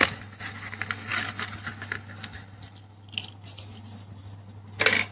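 Plastic blister and cardboard card of a carded Hot Wheels die-cast car being torn open and handled: a run of short crinkles and scrapes, then a louder rustle about four and a half seconds in.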